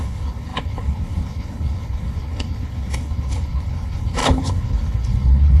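Scattered light metal clicks and clinks from a diesel injection pump being worked into place on the engine, with one louder, briefly ringing clink about four and a half seconds in, over a steady low rumble.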